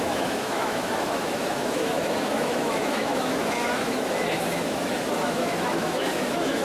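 Crowd babble: many people talking at once in the stands, a steady blur of voices echoing in a large indoor pool hall.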